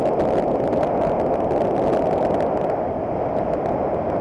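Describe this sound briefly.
Loud, steady rush of wind buffeting a camera microphone on a motorcycle riding at speed, mixed with engine and road noise.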